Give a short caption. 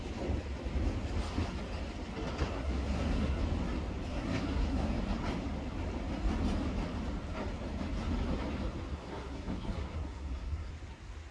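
Freight train container wagons rolling across a concrete rail bridge.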